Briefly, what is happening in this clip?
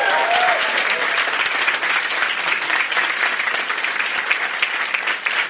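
A large audience applauding steadily after a speech.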